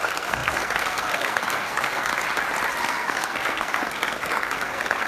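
Audience applauding, many hands clapping at once. It starts suddenly as a speech ends and keeps up steadily.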